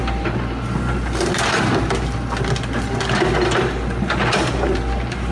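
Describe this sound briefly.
Kobelco hydraulic excavator's diesel engine running steadily while its bucket tears out a bamboo clump.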